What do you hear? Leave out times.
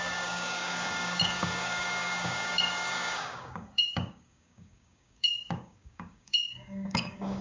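A relay clicks and a 1.5 kW water-cooled CNC spindle spins up, its whine rising fast to a steady high pitch.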